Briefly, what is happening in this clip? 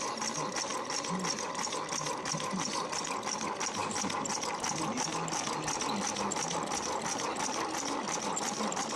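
Homemade 12 V DC three-cylinder solenoid engine running steadily, its plungers and wire crankshaft making a rapid, even mechanical clatter.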